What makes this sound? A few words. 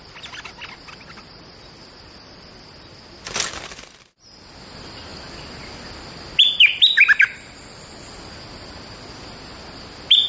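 bulbul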